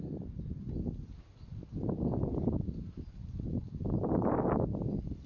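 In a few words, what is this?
bird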